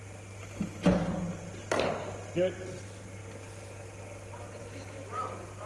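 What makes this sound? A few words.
cricket bat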